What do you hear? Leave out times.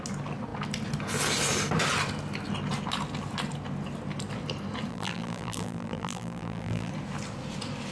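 A person eating rice from a styrofoam takeaway box: chewing and small clicks.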